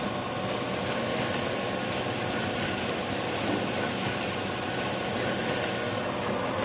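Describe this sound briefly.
Semi-automatic two-piece carton folder gluer running steadily: a continuous mechanical whir of its belts, rollers and drive, with a steady hum and faint ticking as corrugated cardboard sheets feed through.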